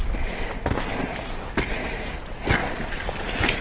Aufstieg zum Restipass 2627 Meter
Aufstieg, eigenartige Steinformatonen, Einschlüsse von Quarz, sehr hoch alles, Wetter geeignet, gute Sicht, Archaik pur
Ferden, Schweiz, 8 July, 13:28